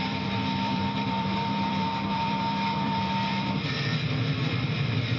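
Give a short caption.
Live band playing a loud, distorted, droning passage led by heavily amplified electric guitar.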